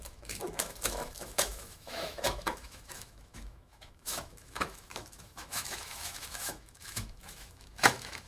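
Plastic shrink-wrap crinkling and tearing as it is stripped off a cardboard trading-card box, with the box opened and foil card packs handled, in a run of irregular rustles and small clicks. A sharp knock about seven and a half seconds in is the loudest sound.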